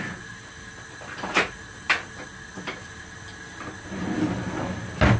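Kitchen knocks and clatter off camera: a few sharp clicks and knocks with some soft rustling, then a heavy thump about five seconds in, the loudest sound.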